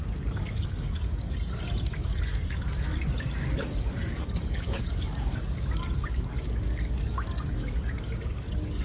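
Wash water being drained from a large metal pot of chopped carrots, pouring and trickling steadily onto a concrete floor, with a few faint knocks.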